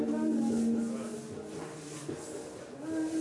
Rahba Kedima, Marrakech, Marokko - market cleanup, Gnawa sound
sounds of the outside market cleanup, only a few people are on the streets of the Mediana. the 12h radio peformance curated by artists Berit Schuck and Julia Tieke reaches its last hour.
(Olympus LS5)